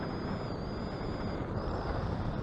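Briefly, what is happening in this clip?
Wind rushing over the microphone during a paraglider's descent, a steady loud roar that swells now and then. A thin high whistle wavers and glides in pitch above it for long stretches.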